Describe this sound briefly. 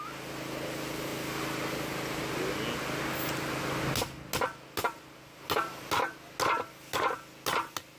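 Knife chopping through a large fish onto a wooden cutting board.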